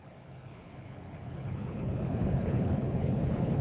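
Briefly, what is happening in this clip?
Steady road and engine drone heard from inside a truck cab driving on a wet highway, with tyre noise.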